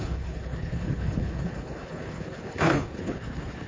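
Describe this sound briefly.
Kioti NX5510 compact tractor's diesel engine running steadily while driving a three-point post-hole auger boring into the ground.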